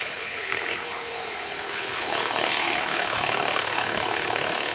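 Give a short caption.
Metabo HPT CR18DA 18-volt cordless reciprocating/jig saw running. A few clicks come first.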